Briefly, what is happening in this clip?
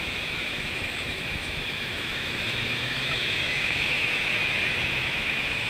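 Steady hiss of outdoor street ambience, distant traffic and wind blended together, with no distinct events.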